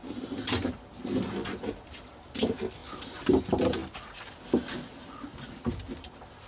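A man's straining grunts and effort noises while lifting a snowmobile engine by hand, mixed with a few sharp knocks as the engine is handled and set down on a board.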